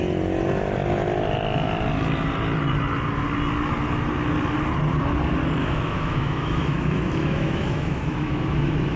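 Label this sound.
traffic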